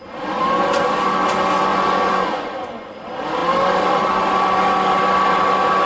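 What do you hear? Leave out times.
Ryobi 40-volt cordless leaf vacuum and mulcher running.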